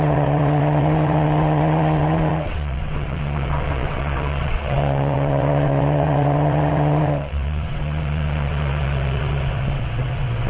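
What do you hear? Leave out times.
Car exhaust recorded right at the tailpipe while driving.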